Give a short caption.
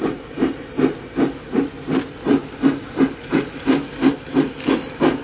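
Vulcan Foundry B2B steam locomotive No. 213 working hard as it accelerates a heavy mixed train from a standstill.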